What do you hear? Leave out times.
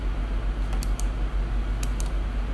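Irregular clicking of a computer keyboard in use, the clicks coming singly and in small quick clusters, over a steady low hum and hiss.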